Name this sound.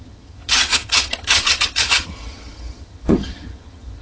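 cordless driver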